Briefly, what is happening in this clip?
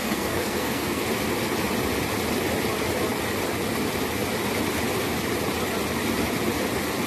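Fast-flowing water in a narrow irrigation channel rushing and churning into white water, a steady unbroken noise.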